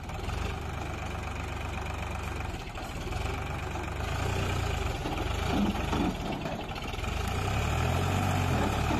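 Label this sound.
tractor engine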